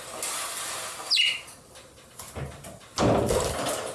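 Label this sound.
budgie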